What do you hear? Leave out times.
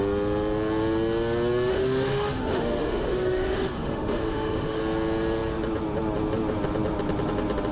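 Honda Nova Dash 125's single-cylinder two-stroke engine through a DBS expansion-chamber exhaust, riding under way.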